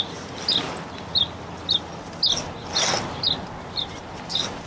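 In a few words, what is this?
bird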